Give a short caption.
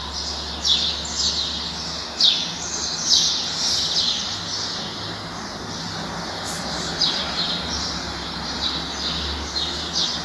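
Many small birds chirping, a dense, continuous chatter of short overlapping chirps, over a low steady hum.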